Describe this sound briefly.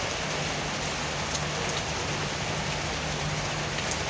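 Steady rain falling: an even hiss with a few sharper individual drop hits now and then.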